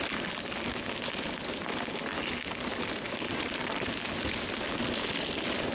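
Mountain bike rolling over a rough trail: a steady rushing crackle of tyres on the ground, with many small clicks and rattles.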